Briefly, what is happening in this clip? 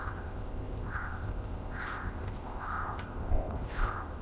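Crows cawing in repeated runs of harsh calls.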